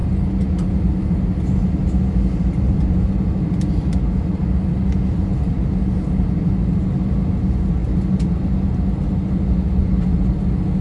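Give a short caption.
Airliner cabin noise while taxiing after landing: the jet engines at idle and the rolling wheels make a steady low rumble, heard from inside the cabin.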